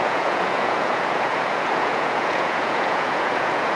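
Fast-flowing floodwater rushing steadily, an even, unbroken hiss.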